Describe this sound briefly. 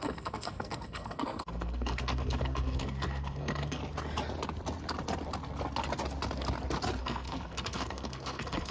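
A ridden horse's hooves clip-clopping on a gravel road shoulder, a continuous run of hoofbeats.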